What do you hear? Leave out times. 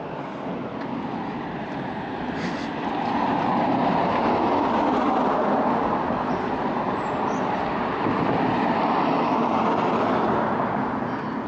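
Passing road traffic.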